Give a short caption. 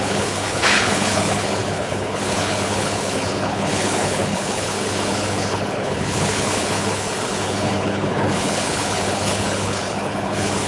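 HT-11 tea bag packing machine (string-and-tag type) running.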